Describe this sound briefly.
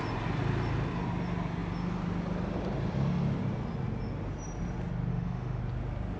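A quiet stretch.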